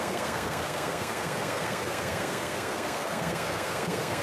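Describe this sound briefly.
Mountain stream rushing steadily over granite boulders, spilling through a small cascade.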